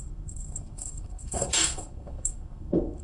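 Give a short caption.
Several light thumps of a Norwegian Forest Cat kitten jumping and landing, about five spread out, with faint high clicking and scratching between them.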